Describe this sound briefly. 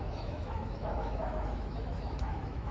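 A dog whining softly in several short high whines as it jumps up and greets a person excitedly.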